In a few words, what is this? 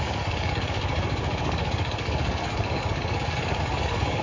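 engine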